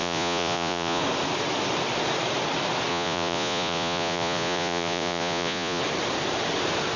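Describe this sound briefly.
Steady, loud rushing hiss with no rhythm or change, the background din of a fish-processing plant, like running water.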